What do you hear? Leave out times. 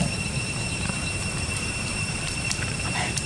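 Steady insect chorus holding a few high, even tones, with about six short calls sliding downward in pitch scattered through it.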